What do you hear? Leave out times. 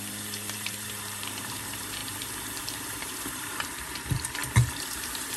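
Panko-breaded chicken strips deep-frying in a pot of hot oil: a steady sizzle with scattered small crackles and pops.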